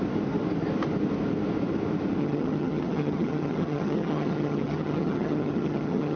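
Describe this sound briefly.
Steady low rush of engine and airflow noise inside the passenger cabin of a Boeing 737-800 descending on approach to land.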